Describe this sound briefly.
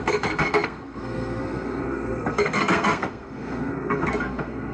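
Hydraulic rock breaker on a JCB 220 excavator hammering rock, a steady fast pounding over the engine's drone. Louder, sharp metallic clanks break through several times.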